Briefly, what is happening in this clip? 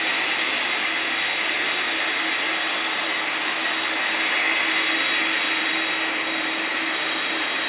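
Airport apron noise: the steady rush and high whine of jet turbines running, with no single event standing out.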